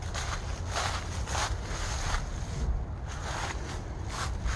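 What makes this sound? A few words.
footsteps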